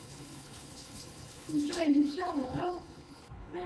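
Handheld shower head spraying water, a steady hiss, with a short high-pitched vocal sound about two seconds in. The water sound cuts off about three and a half seconds in.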